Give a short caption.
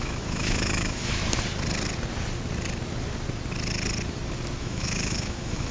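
Domestic cat purring, faint and close to the microphone.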